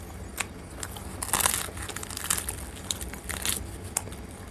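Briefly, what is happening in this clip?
Close-up eating sounds of a person chewing and biting into chicken curry, with many sharp wet mouth clicks and smacks.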